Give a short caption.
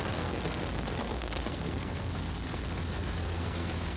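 Cessna L-19/O-1 Bird Dog's six-cylinder Continental O-470 engine and propeller droning steadily, heard from inside the cockpit on the landing approach.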